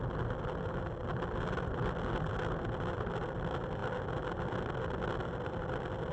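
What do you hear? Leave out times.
Steady wind rush over a handlebar-mounted camera's microphone, with road-bike tyre and road noise, while riding at about 30 km/h, under a faint steady hum.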